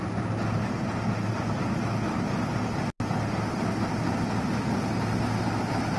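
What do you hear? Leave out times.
New Holland combine harvester running steadily as it cuts standing wheat, a low engine hum under the noise of its harvesting machinery.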